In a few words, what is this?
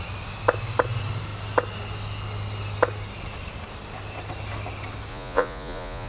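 RC car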